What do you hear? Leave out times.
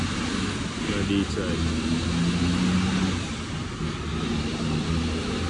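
Road traffic: car and truck engines running as vehicles pass.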